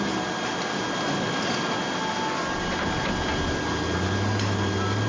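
Steady rushing noise of a lit commercial gas burner in a working kitchen, under a low machine hum that rises near the end. A few light knocks come about halfway through.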